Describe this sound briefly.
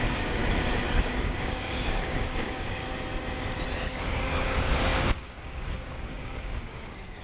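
Onboard recording from a Multiplex EasyStar RC plane: the electric pusher motor and propeller whine at a steady pitch that steps up and down with the throttle, under a loud rush of wind over the microphone.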